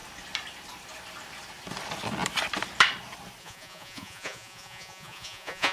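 Scattered light taps and clicks of small objects being handled. A rustling clatter comes about one and a half seconds in, with sharper clicks about two and a half and five and a half seconds in.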